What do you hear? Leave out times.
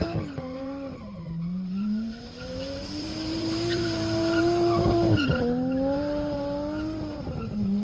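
Nissan Skyline GTS-T's turbocharged straight-six revving hard and dropping back over and over while it spins donuts. The rear tyres squeal and skid on the asphalt.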